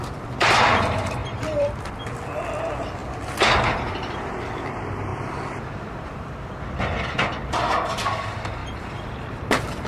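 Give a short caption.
Aggressive inline skates on concrete and metal rails: stretches of rolling and grinding noise broken by several sharp clacks and slaps of skates hitting rails and landing.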